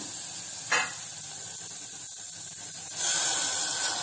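Spice masala sizzling in an aluminium pressure cooker while a silicone spatula stirs it, with one sharp tap about a second in. About three seconds in, water poured in from above hits the hot masala and a louder rushing hiss takes over.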